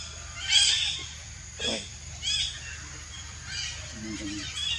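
Short, high-pitched animal calls repeated about once a second, with one lower call sliding downward about one and a half seconds in.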